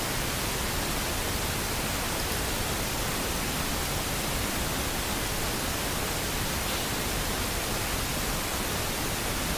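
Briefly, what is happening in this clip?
Steady, even hiss with no other sound in it: the background noise of the recording, with the narration paused.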